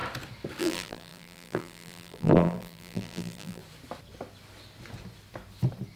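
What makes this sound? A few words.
peeler and knife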